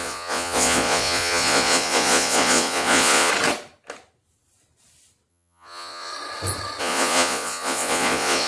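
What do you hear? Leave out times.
Motorized Halloween candy bowl running its moving skeleton hand.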